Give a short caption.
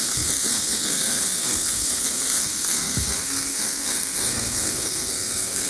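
Aerosol spray-paint can spraying.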